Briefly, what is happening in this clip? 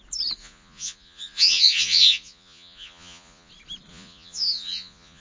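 Brown-eared bulbuls and Japanese white-eyes calling: a run of sharp, quickly sweeping high calls and chirps, thickening into dense bursts of chatter several times.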